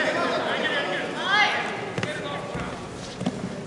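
Voices in a large sports hall, with one shout rising and falling about one and a half seconds in, and a couple of sharp knocks later on.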